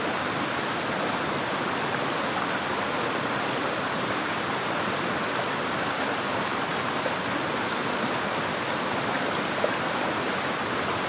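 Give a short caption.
Shallow rocky creek running over stones and small cascades: a steady rush of water.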